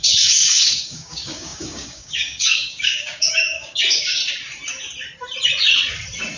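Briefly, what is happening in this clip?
Fischer's lovebirds chattering.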